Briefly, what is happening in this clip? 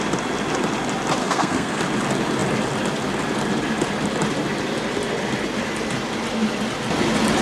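OO gauge model trains running on the track: a steady, clicking rattle of wheels on rails with motor noise.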